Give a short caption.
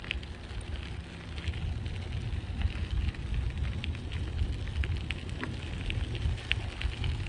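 Bicycle tyres rolling over a gravel trail: a steady crunching crackle of loose stones, with a fluctuating low rumble of wind buffeting the microphone on the moving bike.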